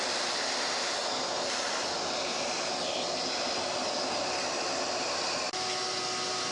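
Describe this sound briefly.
Wet/dry shop vacuum running steadily with a whining motor as it sucks dirt and foamy coil cleaner off an air handler's evaporator coil.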